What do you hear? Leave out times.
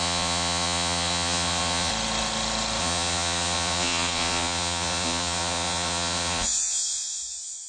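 California Air Tools 8-gallon quiet oil-free air compressor running steadily as it fills its tank.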